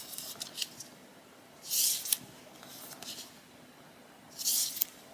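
Sticker sheets being handled and slid over paper: several short, soft paper rustles, the loudest about one and a half seconds in and again near the end.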